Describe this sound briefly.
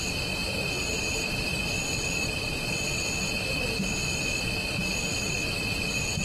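Night insects calling: a steady high-pitched chorus of trills.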